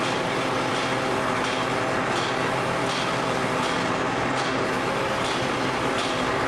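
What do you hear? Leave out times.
Hydraulic power pack running steadily to drive an H-beam pile extractor as it pulls a steel pile.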